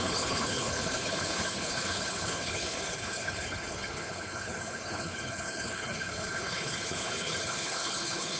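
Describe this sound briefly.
Baker Model 3650E band sawmill running, its band blade cutting steadily along a squared log as the saw head travels down the carriage. It makes a loud, even machine noise with a few faint steady tones throughout.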